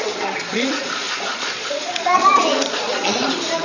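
Indistinct chatter of several voices in a room, children's voices among them.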